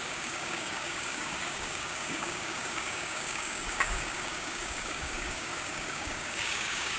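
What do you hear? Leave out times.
A small stream running steadily over rocks.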